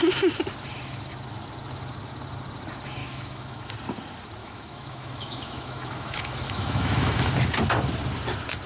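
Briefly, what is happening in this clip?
Crickets chirring steadily.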